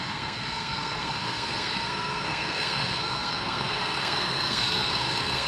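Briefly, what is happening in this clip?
Twin Pratt & Whitney F119 turbofan engines of an F-22 Raptor running at low taxi power.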